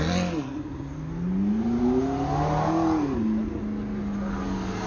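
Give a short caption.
Sports cars, a Ferrari and a Porsche 911 convertible among them, accelerating hard away one after another.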